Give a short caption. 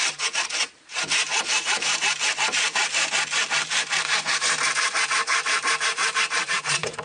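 A hand saw cutting through bamboo: rapid, steady back-and-forth strokes that stop briefly a few times and resume.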